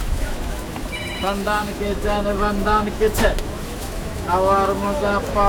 Soundscapes > Urban
LNDN SOUNDS 036
Recordings from near a street market stall in a mostly Indian / Bangladeshi neighborhood of London. Quite noisy and chaotic. Unprocessed sound, captured with a Zoom H6
bustling, city, london, market, neighbourhood